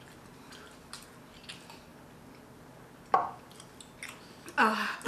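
A few faint small clicks, then a short loud vocal exclamation about three seconds in, and near the end a woman's loud, wavering cheer of victory.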